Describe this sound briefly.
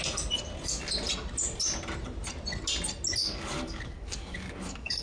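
Manual hospital bed being adjusted by its hand crank, its metal mechanism giving a run of short, irregular squeaks and clicks.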